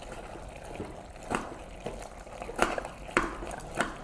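Steel spoon stirring raw mutton with spices and oil in a pressure cooker: a soft wet mixing sound with four short clinks of the spoon against the pot.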